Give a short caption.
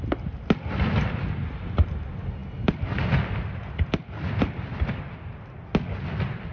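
Fireworks display.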